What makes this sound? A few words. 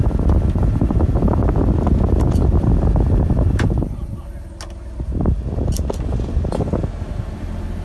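blower fan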